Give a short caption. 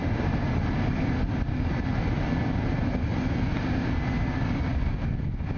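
McDonnell Douglas MD-87's twin rear-mounted Pratt & Whitney JT8D turbofans running at low taxi power as the jet taxis on the apron: a steady jet roar with a thin high whine.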